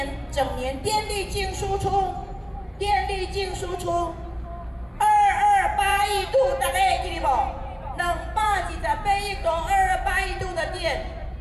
Ketagalan Boulevard, Taipei - speech
against nuclear power, Lawmakers are speech, Sony PCM D50 + Soundman OKM II